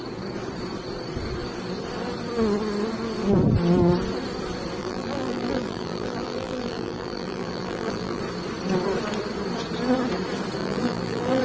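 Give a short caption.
Honey bees buzzing at a wooden hive entrance: a steady hum from the colony, with individual bees flying close by in several short, louder buzzes.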